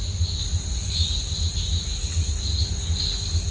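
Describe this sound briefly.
Crickets chirping in a steady, pulsing high trill over a low, steady hum.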